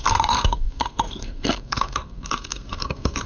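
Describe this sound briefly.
Close-miked biting and chewing of rock candy: sharp, irregular crunches as hard sugar crystals are bitten off the stick and ground between the teeth.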